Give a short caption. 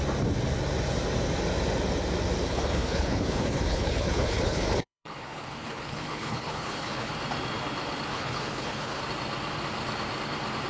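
Large farm tractors' diesel engines running under load while rolling and compacting a silage clamp, the engine note rising and falling a few times.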